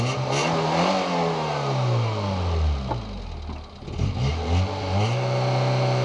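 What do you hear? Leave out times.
Peugeot 106 four-cylinder engine revving.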